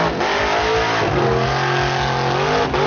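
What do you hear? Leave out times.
Burnout car's engine held at high revs, its pitch rising and falling as the throttle is worked, over the hiss and squeal of spinning tyres.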